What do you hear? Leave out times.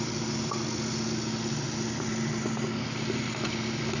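Bathroom sink faucet running warm water steadily into a basin, splashing over soap suds.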